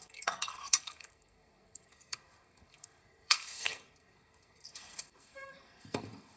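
Metal ladle clinking against a steel pot and bowl while curry is ladled out: a handful of separate sharp clinks, the loudest a little past the middle.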